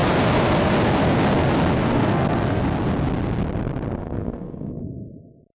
Sound effects > Other
(VOLUME WARNING!) Strange snare
Another strange sound made in FL Studio using fruity blood Overdrive Waveform is destroying physics